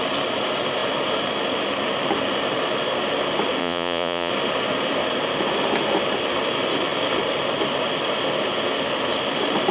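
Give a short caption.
Handheld butane torch flame hissing steadily as it melts 925 silver scrap in a ceramic crucible.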